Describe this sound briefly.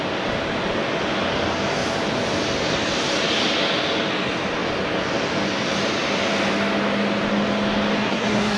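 Jet aircraft engines running on an airport apron.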